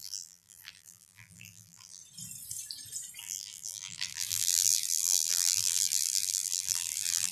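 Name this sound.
frying oil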